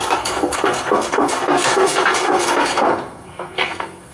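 Spanner working a nut on an engine: a quick run of metallic clicks, about four a second, that stops about three seconds in, with one more click near the end.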